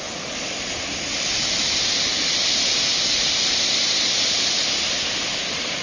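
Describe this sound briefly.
Muddy floodwater pouring over a low stone dam wall and churning in the pool below.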